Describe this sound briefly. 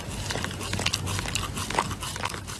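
Shiba Inu chewing and biting a paper face mask.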